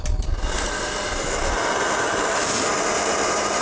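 A steady rushing hiss that grows gradually louder, with a low rumble in the first second or two.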